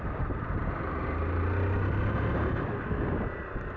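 Honda motorcycle engine running while riding on a dirt road, heard through wind noise on a helmet-mounted camera microphone. A low, steady engine note grows louder about a second in and eases off at about three seconds.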